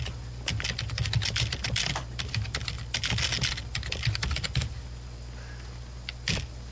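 Typing on a computer keyboard: quick runs of keystrokes for about five seconds, then two separate clicks later on. A steady low hum runs underneath.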